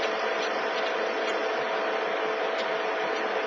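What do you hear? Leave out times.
Steady mechanical whirring hum with an even hiss and faint, irregular ticks, unchanging throughout.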